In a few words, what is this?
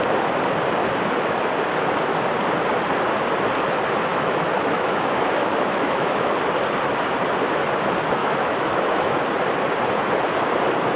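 stream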